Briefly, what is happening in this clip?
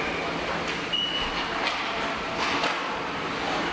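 Ice hockey rink during practice: skates scraping the ice and sticks and pucks clacking against ice and boards, over a steady hum, with distant voices.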